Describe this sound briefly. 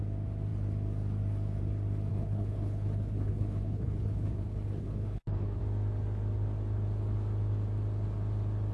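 Small motorboat's engine running at a steady low drone.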